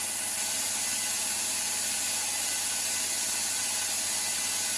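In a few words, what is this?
milling machine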